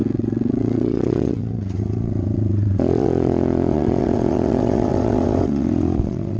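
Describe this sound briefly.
SSR 125 TR pit bike's 125cc four-stroke single-cylinder engine running under throttle while being ridden.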